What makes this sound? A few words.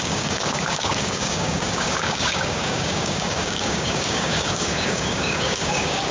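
birds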